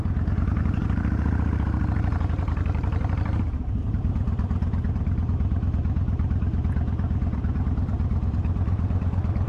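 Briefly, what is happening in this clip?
Kawasaki Vulcan 1500 Classic's V-twin engine running at low speed in slow traffic.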